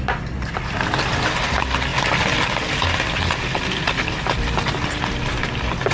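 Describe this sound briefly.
Chopped bacon dropping into a hot non-stick frying pan and sizzling.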